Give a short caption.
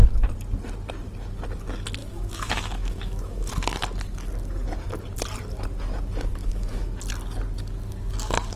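Close-miked eating of steamed corn on the cob: bites pulling the kernels off the cob with the teeth, and chewing, heard as irregular short clicks and smacks over a steady low hum.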